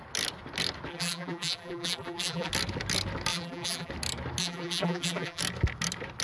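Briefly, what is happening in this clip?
Ratchet wrench clicking on a deep socket as it unscrews the engine coolant temperature sensor from the thermostat housing.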